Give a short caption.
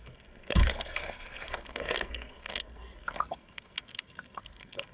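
Water sloshing and muffled knocks and clicks picked up through a GoPro's underwater housing as a diver moves and handles a speared sheepshead on the spear.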